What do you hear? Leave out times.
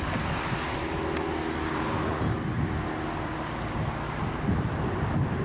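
Wind buffeting the microphone over the steady noise of road traffic.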